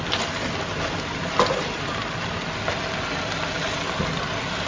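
Steady hiss of vegetables cooking in a pot on the stove, with a few light knocks as bok choy leaves are dropped in.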